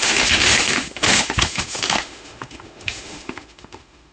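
Paper rustling and crinkling as a packing slip is unfolded and handled, busiest in the first two seconds and then thinning to a few faint ticks.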